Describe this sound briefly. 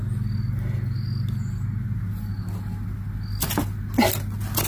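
A few faint scrapes and clicks as a small hand sparker is scraped at a fire cube without lighting it.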